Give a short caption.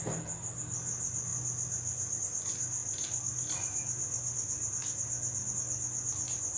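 Crickets trilling in one steady high-pitched drone, with scattered short clicks and snips as scissors cut into a snakehead fish.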